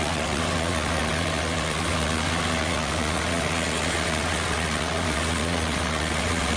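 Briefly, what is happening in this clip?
Sawmill machinery running steadily, a constant engine-like hum with no breaks.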